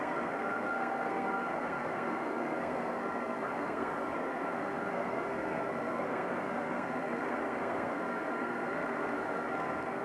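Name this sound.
diesel locomotive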